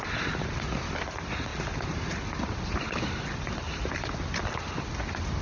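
Footsteps on a dirt path, faint and even, about two steps a second.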